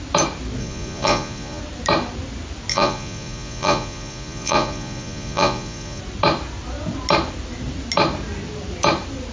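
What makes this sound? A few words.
metronome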